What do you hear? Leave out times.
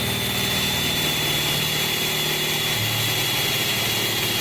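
Ryobi power drill with a long extension bit running steadily under load, boring a hole down through wood for a cable run, with a steady high whine over its motor hum.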